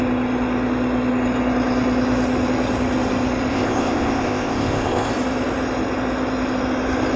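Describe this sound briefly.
Volvo B9R coach's rear-mounted 9.4-litre six-cylinder diesel heard from inside the cabin, cruising at a steady pitch over road and tyre noise.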